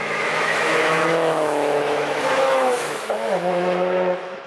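A car passing at speed on a race track, its engine note swelling as it comes by. The pitch drops sharply about three seconds in, then the sound falls away near the end.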